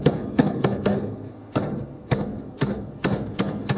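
A brass-faced hammer tapping on the steel of an Albrecht drill chuck and its Morse taper arbor, seating the collar: about ten light, sharp metallic taps at an uneven pace, each with a short ring.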